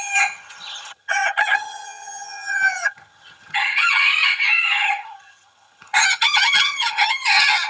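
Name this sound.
rooster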